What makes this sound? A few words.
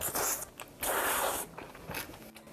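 chewing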